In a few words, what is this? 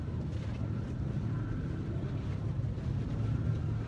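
van engine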